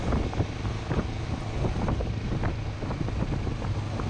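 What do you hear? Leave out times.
Motorcycle engine running steadily while riding, with wind and road noise on the microphone.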